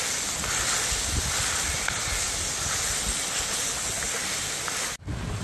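Chicken in chili sauce sizzling steadily in a cast-iron pan while wooden spatulas stir it, with one sharp click about one and a half seconds in. The sound cuts off briefly about four and a half seconds in and gives way to wind rumbling on the microphone.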